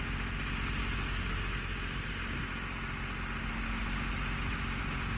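Steady engine drone: a constant low hum under an even hiss.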